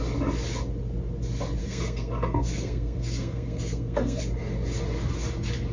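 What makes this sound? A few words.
hair rustling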